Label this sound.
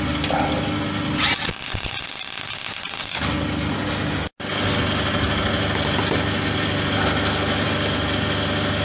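MIG welder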